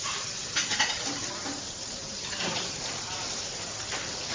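Beef steak sizzling on a grill in a steady hiss, with a few sharp clinks of plates and utensils about a second in and again near three seconds.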